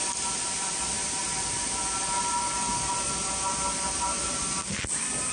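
Steady hiss with a faint hum of several steady tones, without any stitching rhythm, from an automatic pillow case sewing machine standing between cycles. A short rush of noise comes about four and a half seconds in.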